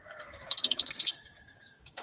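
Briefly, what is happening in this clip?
Fischer's lovebirds calling: short, sharp, high-pitched chirps and squeaks at irregular intervals.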